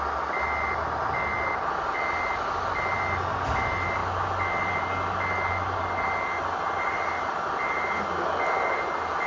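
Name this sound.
reversing beeper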